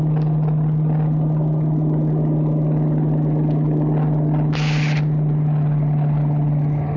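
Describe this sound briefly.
Ski boat's inboard engine running steadily, a loud, even low drone.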